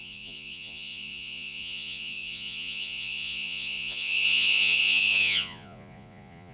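Stovetop kettle whistling: a steady high whistle that grows louder as the water boils, then drops in pitch and dies away about five and a half seconds in.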